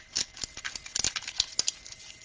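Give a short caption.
Clear plastic clamshell package being cut open with a folding knife and pulled apart: irregular crackling, crinkling and tearing of the stiff plastic, with many sharp clicks.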